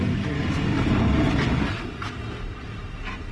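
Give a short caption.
Heavy live-edge wood slab being handled.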